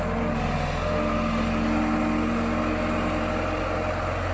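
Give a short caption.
Diesel engine of a 1974 Lännen UM 1680M wheeled excavator running under working load, its note dipping and rising as the boom and bucket work, with a higher whine that shifts in pitch.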